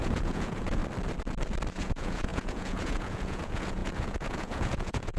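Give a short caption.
Wind buffeting the microphone of a camera on a motorcycle riding at highway speed, a steady loud rush over the rumble of the bike.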